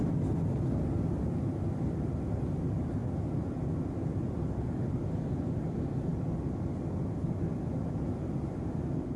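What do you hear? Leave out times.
Steady low rumble of a Boeing 767-400ER's jet engines and airflow, heard from inside the cabin.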